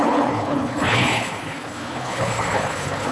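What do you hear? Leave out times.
Supercar engine revving as the car accelerates.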